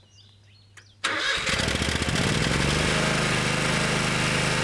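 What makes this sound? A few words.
lawn mower engine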